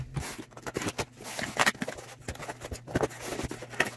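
Cardboard shipping box being handled and opened: a soft thump at the start, then scattered light scrapes, clicks and rustles of cardboard and packing tape as the taped flaps are slit and pulled back.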